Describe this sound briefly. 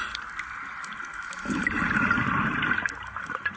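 Scuba diver breathing through a regulator underwater: a hissing inhale and a gurgling rush of exhaled bubbles, in several slow breaths with quiet pauses between.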